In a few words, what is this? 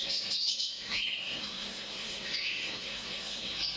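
bird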